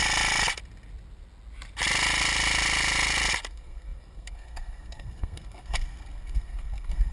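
KWA M4 airsoft rifle firing two long full-auto bursts, each about a second and a half, a little over a second apart. Lighter clicks and knocks follow, with a low thump near the end.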